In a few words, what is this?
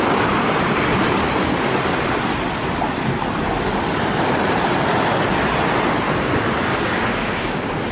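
ocean waves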